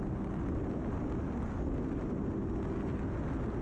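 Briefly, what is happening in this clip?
Motor of a small powered watercraft running steadily at speed, with water rushing past the hull and wind on the microphone.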